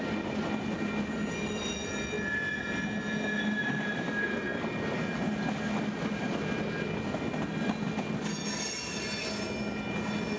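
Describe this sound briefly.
Freight train's boxcars and centerbeam flatcars rolling past at close range, a steady rumble of steel wheels on rail. High-pitched wheel squeals come and go several times.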